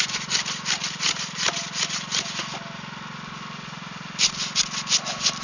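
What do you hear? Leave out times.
Wet sand-and-cement concrete being rapidly jabbed and worked around a metal post to consolidate it and get the air out: a fast run of scraping strokes over a steady motor hum.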